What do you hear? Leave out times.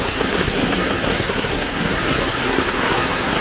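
Heavy downpour: a steady, dense patter of rain that does not let up.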